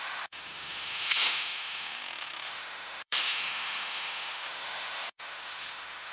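Bicycle tyres rushing over packed dirt jumps, with the hiss swelling and fading as each bike rolls through. The sound is chopped into short clips by three abrupt cuts.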